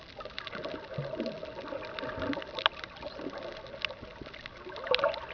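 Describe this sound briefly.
Underwater sound heard through a camera housing.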